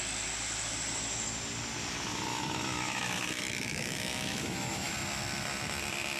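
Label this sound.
truck engine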